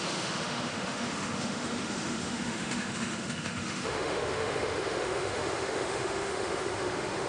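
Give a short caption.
New Holland T9.450 tractor's diesel engine working steadily under load as it pulls a Kverneland CTC 600 stubble cultivator, with the cultivator's frame and tines rattling through the soil.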